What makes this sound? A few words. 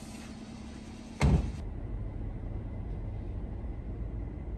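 car door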